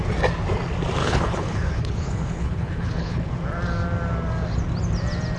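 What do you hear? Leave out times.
Steady low rumble of wind on the microphone over the running water of a shallow creek.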